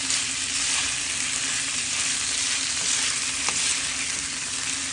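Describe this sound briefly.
Napa cabbage, chicken and potatoes sizzling in a frying pan as they are stir-fried.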